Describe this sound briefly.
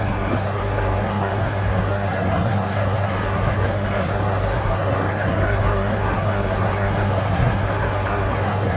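Fire engine's engine running at the fire, a loud, steady drone that does not change throughout.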